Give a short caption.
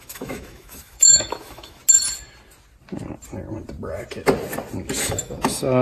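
Small metal hand-tool work on ATV front suspension hardware.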